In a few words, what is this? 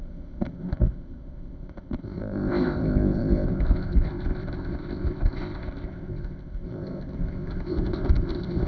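truck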